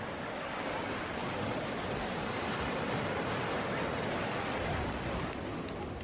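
Small waves breaking and washing up a sandy shore: a steady rush of surf that swells and eases with each wave, loudest in the middle and again near the end.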